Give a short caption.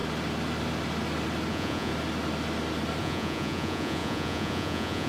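Single-engine Aero Boero AB-115 light plane's piston engine and propeller running steadily at flight power, heard from inside the cockpit. The level holds constant.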